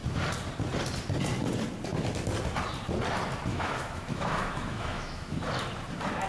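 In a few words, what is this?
horse hooves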